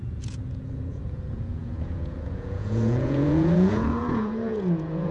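An Aston Martin DB11 accelerating past. About two and a half seconds in, the engine note climbs and gets louder, drops sharply once at an upshift, then holds a steady lower pitch as the car pulls away.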